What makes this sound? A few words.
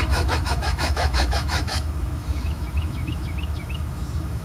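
rasp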